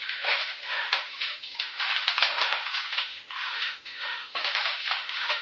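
Clear plastic sleeve crinkling and rustling in irregular bursts as a cardstock art print and its cardboard backer are handled and slid back into it.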